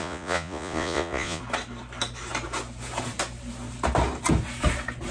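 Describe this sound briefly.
A cardboard box and its contents being handled: rustling and light clicks of packaging.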